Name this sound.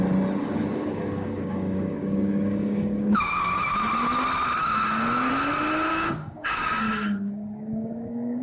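race car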